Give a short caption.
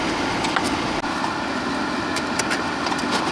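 Scattered small clicks and taps from handling the metal amplifier plate and screws of a studio monitor being reassembled.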